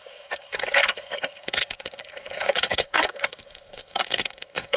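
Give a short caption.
Steel bicycle spokes clicking and rattling against each other, the hub flange and the rim as a wheel is laced by hand, with spoke nipples being fitted; the clicks are light, irregular and come in short clusters.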